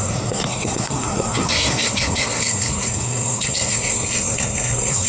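Insects giving a steady high-pitched drone, with a few sharp clicks about half a second to a second in and a run of short raspy chirps soon after.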